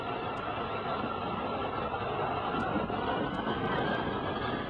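Jet engines of an Air France wide-body airliner running at the end of the runway, a loud, steady roar heard from behind the aircraft, in the path of its exhaust.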